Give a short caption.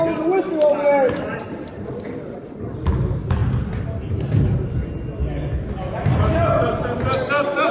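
A basketball bouncing on a hardwood gym floor, echoing in a large hall, with players' voices calling out.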